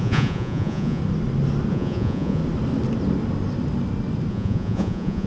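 A cat chewing dry kibble, a few short crunches standing out over a steady low background rumble.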